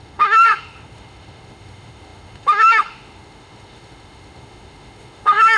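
Southern screamer (chajá, Chauna torquata) giving its loud two-note honking call, the cry its name is taken from, three times about two seconds apart.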